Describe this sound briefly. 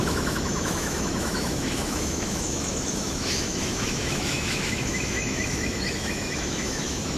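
Outdoor ambience: a steady low rumble with a faint, regular high-pitched pulsing and scattered bird chirps.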